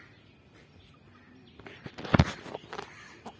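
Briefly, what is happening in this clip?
Crows cawing several times, with a few sharp knocks.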